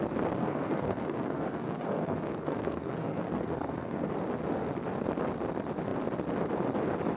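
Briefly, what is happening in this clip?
Wind noise on the microphone of a camera mounted on a Bajaj Pulsar motorcycle riding at speed.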